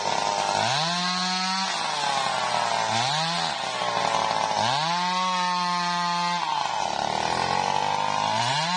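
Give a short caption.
Stihl MS 381 two-stroke chainsaw cutting through a large teak log, its engine pitch climbing to full revs and sagging again over and over.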